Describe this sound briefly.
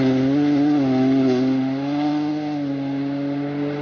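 Toyota GR Yaris rally car's turbocharged three-cylinder engine driving hard along a gravel road, the revs rising and falling as it approaches and passes.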